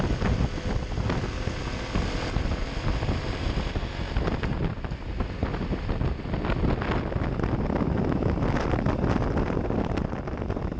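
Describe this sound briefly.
Honda Innova 125's small single-cylinder engine running on the move, with heavy wind buffeting on the microphone.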